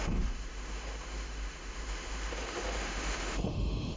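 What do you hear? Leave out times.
K'nex roller coaster lift-hill chain, driven by a small electric motor, running steadily.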